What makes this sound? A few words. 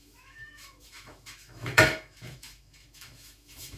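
cat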